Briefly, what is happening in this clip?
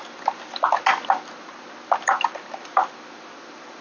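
Keystrokes on a computer keyboard: a few scattered clicks.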